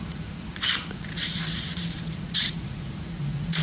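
A few short, breathy sniffs close to the microphone from a person whose nose is running with a cold, then a sharp click near the end.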